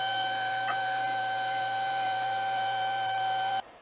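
Two-post car lift's electric hydraulic pump motor running with a steady whine while it raises the car, with a single click from the lift's safety latch about a second in. The whine cuts off abruptly shortly before the end.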